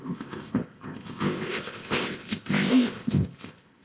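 Packing tape being ripped off a cardboard shipping box: a run of scratchy tearing noises in several pulls, ending about three seconds in.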